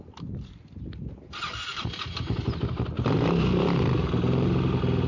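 2008 Honda TRX450ER sport ATV's 449 cc single-cylinder four-stroke engine starting. Low, uneven thumping for under two seconds, then the engine catches and runs, growing louder. About three seconds in it jumps to a loud, steady run.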